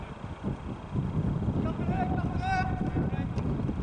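Wind buffeting the microphone in a steady low rumble, with a drawn-out shout from across the pitch about two seconds in.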